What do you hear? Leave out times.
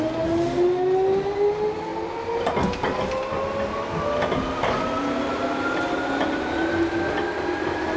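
Tokyu 8500 series train's traction motors and gearing whining loudly under the floor as the train accelerates.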